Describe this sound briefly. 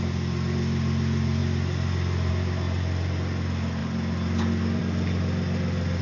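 A machine running with a steady low drone.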